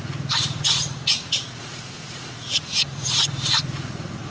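Newborn macaque infant giving short, high-pitched squeaks and cries in two quick runs of about four each.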